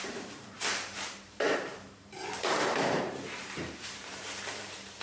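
Plastic cling film crackling and rustling in several sharp bursts as it is handled and wrapped tightly around a roll of foie gras; the loudest bursts come a little under two seconds in and again around three seconds in.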